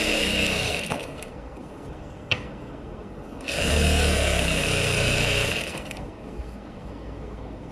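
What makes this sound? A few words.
sewing machine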